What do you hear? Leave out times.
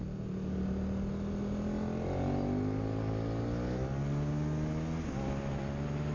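Motorcycle engine at full race pace, its pitch climbing under hard acceleration and dropping again at each gear change, over steady wind rush on the onboard microphone.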